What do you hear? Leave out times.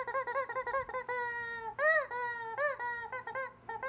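Yellow rubber chicken squeeze toy squawking as a hand squeezes it again and again: runs of quick, short squeaks mixed with long, drawn-out squawks.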